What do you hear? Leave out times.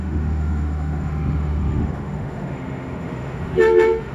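Diesel refuse truck running close by.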